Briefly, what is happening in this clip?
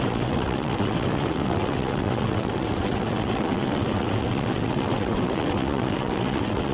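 Murphy Renegade biplane's engine and propeller running steadily in cruise flight, under heavy wind rush from the slipstream over an outside-mounted microphone.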